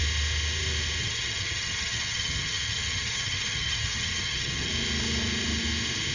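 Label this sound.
machine hum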